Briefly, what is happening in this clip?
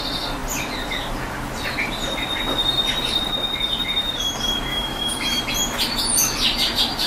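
Birds calling.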